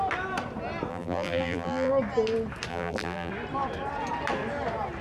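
Voices of players and spectators calling and talking around a youth baseball field, with several short sharp clicks scattered through.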